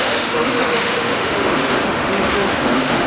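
Milk powder sachet packing machine running steadily: a continuous mechanical clatter with a faint hum under it.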